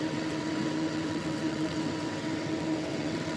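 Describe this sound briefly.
A pot of broth simmering on an electric stovetop under a steady appliance hum.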